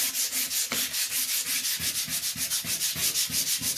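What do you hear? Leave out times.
Hand sanding a wooden tabletop with a sanding pad.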